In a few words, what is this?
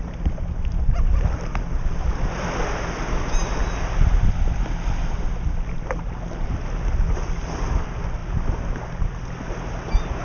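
surf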